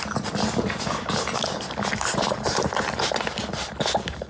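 Golden retriever puppies suckling at their mother's teats: a run of faint, irregular little clicks and smacks.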